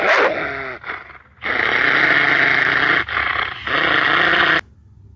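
Large dog barking twice in quick succession, then a long, rough growl with two short breaks that cuts off abruptly about four and a half seconds in.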